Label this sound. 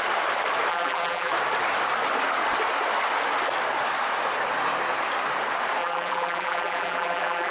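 creek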